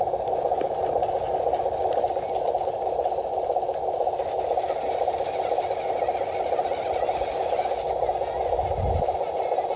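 Scale RC dump truck's electric drive motor and gearbox whirring steadily as the loaded truck climbs a dirt mound, with a low thump near the end.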